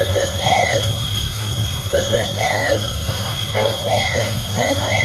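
A bird cooing in short repeated phrases of two or three arched notes, coming more often toward the end, over a steady low wind rumble.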